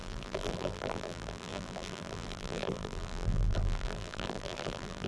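Handheld can opener clicking and scraping irregularly on the rim of a tin can as it is clamped on and worked by hand. A brief low rumble of wind on the microphone comes a little past the middle.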